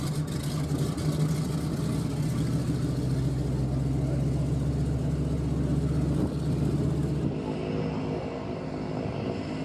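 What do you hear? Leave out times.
De Havilland Canada DHC-2 Beaver floatplane's radial engine running close by, with the propeller turning as the plane taxis on the water.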